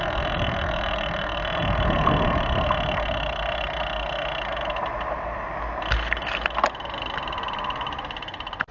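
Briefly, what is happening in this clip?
Steady wind rush and tyre rumble on a bike-mounted action camera's microphone as a mountain bike rolls along a paved road.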